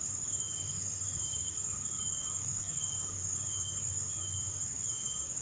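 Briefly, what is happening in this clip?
Insects droning in a steady high-pitched chorus.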